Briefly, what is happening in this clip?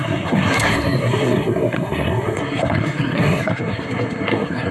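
Wind rushing over the microphone, with scattered light clicks and knocks as a spinning reel is cranked to retrieve a lure.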